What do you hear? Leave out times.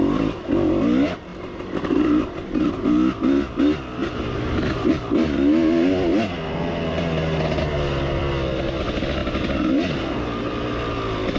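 Motorcycle engine revving up and down as the bike is ridden, its pitch rising and falling with each opening of the throttle.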